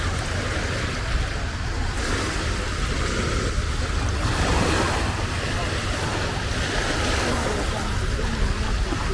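Seaside ambience: small waves washing on the shore in slow swells, with wind rumbling on the microphone and faint distant voices.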